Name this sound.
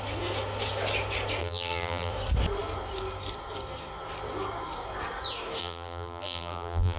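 fish scaler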